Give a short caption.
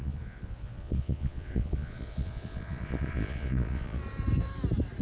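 Electric motor and pusher prop of an RC foam jet whining in two passes over the field on the landing approach, each whine dropping in pitch as it goes by and eases off.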